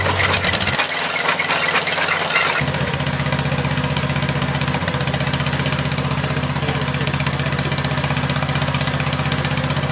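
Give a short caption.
Engine-driven antique gold ore mill machinery running, with a steady low drone and dense rapid knocking and rattling as rock is fed in and crushed.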